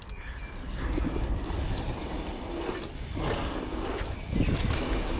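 Downhill mountain bike rolling fast over a packed-dirt trail: a steady rumble of knobby tyres on dirt with chain and frame rattle and wind on the camera's microphone, growing louder from about half a second in, with heavier jolts near the middle as the bike runs over the rollers.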